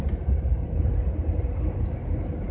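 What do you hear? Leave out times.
Inside the cab of a GAZelle van driving through city traffic.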